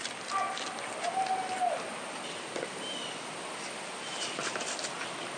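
Backyard ambience: light rustling and scattered clicks of children moving over dry fallen leaves, with a few short bird chirps and a brief high tone about half a second in.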